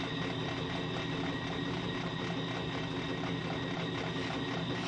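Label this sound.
brake lathe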